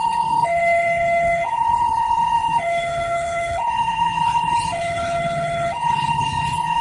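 Railway level-crossing warning alarm sounding a loud two-tone high–low signal, switching pitch about once a second, which warns that a train is approaching. A motorbike engine idles underneath.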